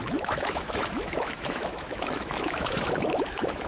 waves of Nida, water on breaker #2
waves of Nida water sounds